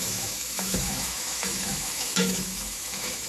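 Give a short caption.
Wooden spoon stirring diced potatoes, corn, peppers and onion in an enamelled Dutch oven, with irregular scrapes and knocks against the pot over a steady frying sizzle.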